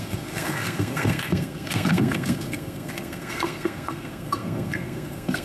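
Filtered water dripping from the pitcher's filter cartridge into the water in the jug below: small irregular plinks, with a cluster of louder knocks and clatter about one and a half to two and a half seconds in.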